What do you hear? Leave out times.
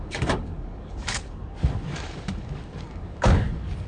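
Car door being handled: several knocks and clunks.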